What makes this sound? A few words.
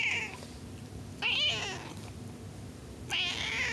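cat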